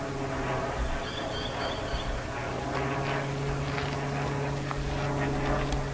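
A steady low hum, as of an engine or machine running, under the soft hoof steps of a horse walking on sand, with a brief high chirping about a second in.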